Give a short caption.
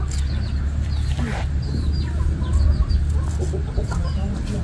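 Chickens clucking in the background over a steady low rumble.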